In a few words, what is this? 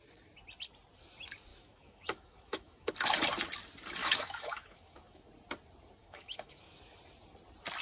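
duckling splashing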